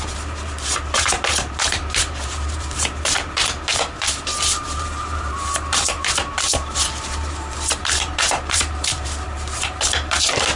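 A deck of oracle cards being shuffled by hand: a quick, irregular run of short card slaps and flutters. A steady low hum sits underneath.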